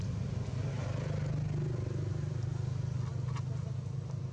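Steady low hum of a running engine or motor, with a faint click about three and a half seconds in.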